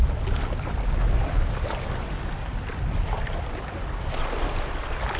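Steady wash of small waves and moving water in shallow bay water, with a low rumble underneath.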